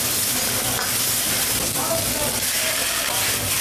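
Vegetables stir-frying in a wok over a high gas flame: a loud, steady sizzle as the food is tossed, with one sharp knock about a second in.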